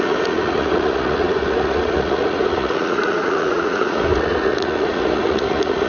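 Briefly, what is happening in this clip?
Heat gun blowing hot air steadily up through a tin-can coffee roaster full of beans.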